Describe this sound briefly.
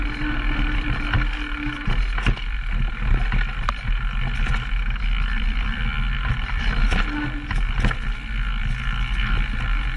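Raw ride noise of a downhill mountain bike descending a rough trail: a steady rumble of wind and rolling noise on the cameras' microphones, broken by frequent sharp rattles and knocks from the bike over the rough ground.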